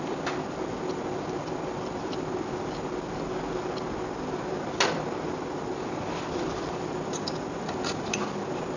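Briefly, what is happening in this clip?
Scattered small clicks and taps of a MOSFET and tools being handled on a charger circuit board.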